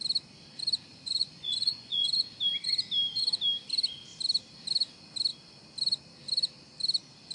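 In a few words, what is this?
cricket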